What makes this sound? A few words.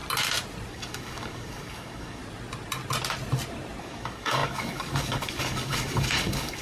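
laptop parts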